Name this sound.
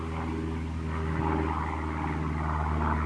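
engine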